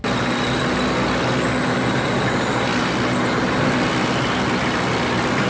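A steady vehicle engine running sound with a low hum under it, starting suddenly just after the start and fading out at the end.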